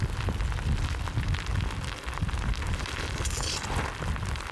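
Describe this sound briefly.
Pahoehoe lava crackling with many small sharp ticks as its cooling glassy crust cracks open and a fresh toe of molten lava swells out, over a steady low rumble.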